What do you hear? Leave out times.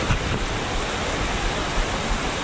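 Wind buffeting an outdoor microphone: a steady rushing noise with irregular low rumbling gusts.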